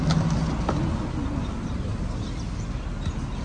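Paperboard pastry box being opened by hand: a few light cardboard ticks and rustles of the flaps and wax paper, over a steady low rumble.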